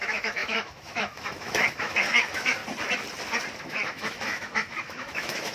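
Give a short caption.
A flock of young ducks quacking and splashing in a shallow plastic-lined pool, with wings flapping in the water.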